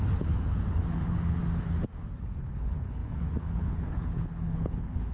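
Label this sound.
car engine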